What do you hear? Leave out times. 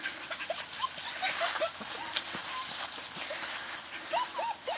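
Bohemian Shepherd puppies whining and yipping.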